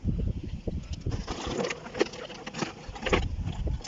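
Wood fire crackling in a charcoal grill as it catches under a heap of scrap electrical cables, with scattered sharp crackles over a low, irregular rumble.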